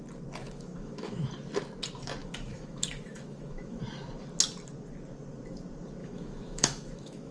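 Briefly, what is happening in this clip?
Close-up chewing and crunching of crispy air-fried chicken wings, with irregular sharp crunches and mouth clicks.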